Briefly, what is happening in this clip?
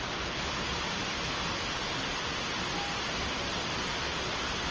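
Waterfall pouring, a steady unbroken rush of falling water.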